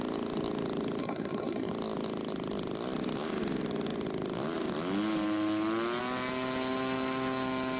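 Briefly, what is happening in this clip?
DLE 20cc single-cylinder two-stroke gas engine of a large model airplane idling.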